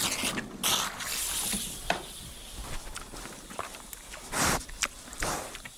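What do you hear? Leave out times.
Several pigs drinking at a plastic water drum, slurping and splashing in irregular noisy bursts with scattered clicks; they are messy drinkers.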